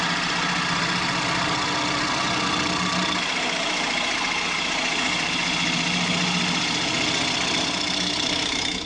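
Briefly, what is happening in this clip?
Wood lathe running with a steady motor hum while a turning gouge cuts a spinning red cedar blank, giving a continuous hissing scrape.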